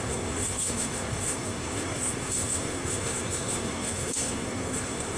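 Knife cutting through watermelon on a cutting board: scattered soft clicks and scrapes, with one sharper tap about four seconds in.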